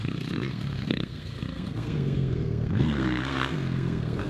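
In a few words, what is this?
dirt bike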